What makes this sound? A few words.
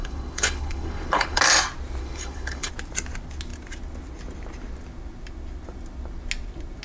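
metal tools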